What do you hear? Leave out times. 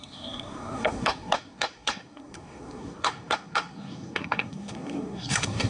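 Hand tools striking green oak.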